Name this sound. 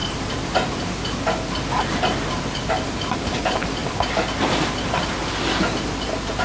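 wall clock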